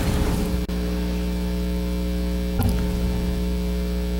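Steady electrical mains hum, a low buzz with a few higher overtones, broken once by a faint click a little under three seconds in.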